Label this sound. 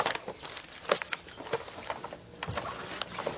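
paper rustling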